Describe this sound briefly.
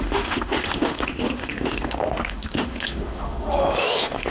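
Close-miked eating: chewing and slurping black-bean-sauce noodles and sticky sauced boneless fried chicken, a dense run of wet smacks, clicks and crackles.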